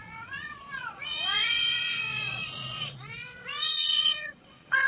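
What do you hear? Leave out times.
Several cats meowing, one call after another, each rising and falling in pitch, with a kitten among them.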